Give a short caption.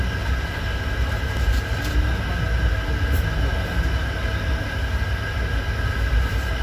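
Steady low rumble of an express train moving, heard from inside its air-conditioned coach, with a steady high whine over it.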